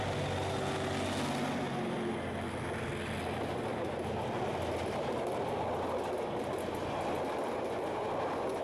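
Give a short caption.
EMD G22 diesel-electric locomotive passing close by, its engine running with a deep steady hum.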